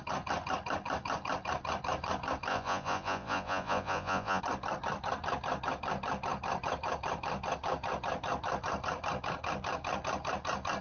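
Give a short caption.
Homemade Stirling engine with a rubber bellows piston and a large flywheel running at about 300 RPM, giving a rapid, even mechanical clicking that holds steady throughout.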